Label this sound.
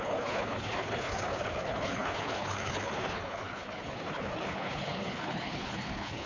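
turboprop airplane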